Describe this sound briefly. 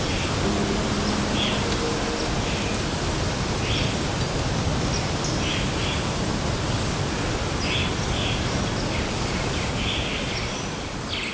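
Outdoor woodland ambience.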